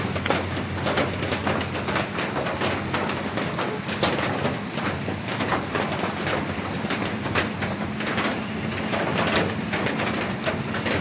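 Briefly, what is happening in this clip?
Steady patter of rain falling on leaves and ground.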